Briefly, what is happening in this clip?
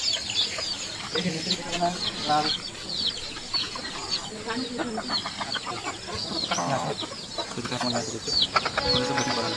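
Chickens clucking.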